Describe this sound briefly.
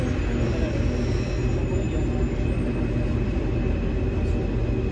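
Rubber-tyred Lausanne M2 metro train running, heard from inside the car: a steady low rumble with a thin, steady whine over it.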